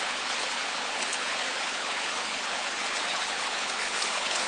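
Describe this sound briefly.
Steady, even rush of splashing water.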